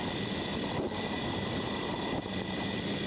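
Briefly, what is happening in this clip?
Motorcycle engine heard from an onboard camera, its pitch rising in short repeated sweeps as it revs and shifts, over a steady rush of riding noise. The footage is sped up, which raises the pitch.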